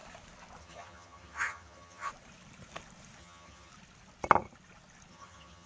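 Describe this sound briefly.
Stream water trickling faintly and steadily.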